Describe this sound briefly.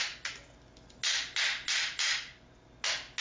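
Ball-peen hammer tapping the rotor shaft of a DR44G alternator, driving the rotor out of the stator and rear housing. The taps come in quick runs of four to six sharp strikes, with short pauses between the runs.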